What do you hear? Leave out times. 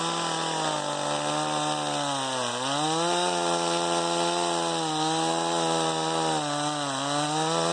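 STIHL MS 260 two-stroke chainsaw running at full throttle, bucking a log.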